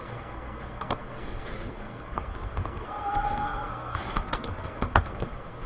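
Computer keyboard being typed on: quiet, irregular key clicks picked up by a desk or headset microphone.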